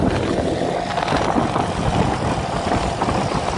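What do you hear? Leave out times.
Road and wind noise inside a moving car on a highway, swelling loudly a few times.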